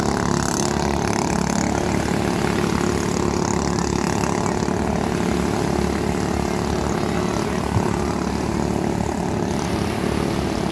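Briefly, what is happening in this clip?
Engines of racing motorized outrigger boats running flat out, a steady drone that fades a little as the boats pull away from the shore.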